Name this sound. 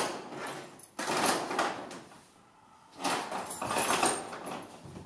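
handling noise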